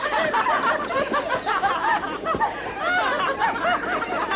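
A group of people laughing and chattering all at once, with many voices overlapping.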